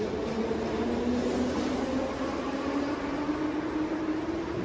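Metro train running: a steady rushing noise with an electric motor whine that rises slowly in pitch as the train gathers speed.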